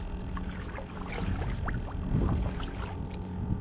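Water splashing and dripping around a kayak, small splashes and short gurgling drips scattered over a steady low rumble of wind on the microphone.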